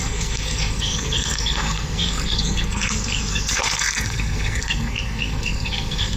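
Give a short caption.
Small birds chirping and trilling, faint, over a low outdoor rumble.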